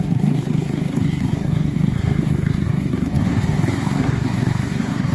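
1981 Montgomery Ward 10-horsepower riding lawn mower engine running steadily as the mower drives across the grass.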